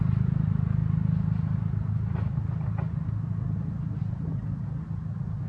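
Motor vehicle engine running steadily as a low hum that slowly fades.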